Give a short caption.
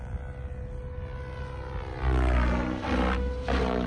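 SAB Goblin Black Thunder 700 electric RC helicopter in aerobatic flight: a steady high whine from the motor and drivetrain under the whooshing swish of the main rotor blades.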